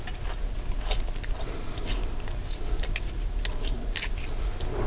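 Light clicks and scrapes of the relief valve stem and rubber diaphragm assembly of a Watts 909 backflow preventer being worked apart by hand, with a dozen or so sharp ticks scattered through, over a low steady hum.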